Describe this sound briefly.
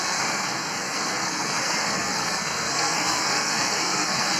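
Heavy rain pouring down in a steady rushing hiss, mixed with the tyre noise of traffic on the wet road.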